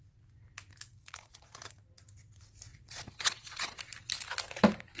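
Foil hockey-card pack wrapper crinkling and rustling in the hands, in short irregular crackles that grow denser and louder in the second half, with one sharper crackle near the end.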